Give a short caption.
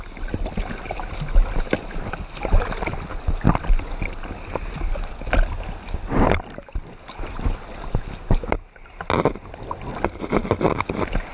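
Seawater sloshing and splashing around a camera held at the waterline as a diver swims through small waves, in irregular surges.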